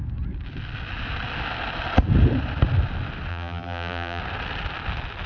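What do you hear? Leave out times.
Aerial firework shells bursting.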